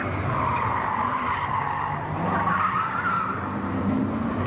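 Car tyres squealing as a sports car corners hard around a cone course, the squeal wavering in pitch, with the engine note rising beneath it about halfway through.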